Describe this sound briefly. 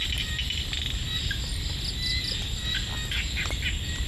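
Rice-paddy chorus of small frogs and insects.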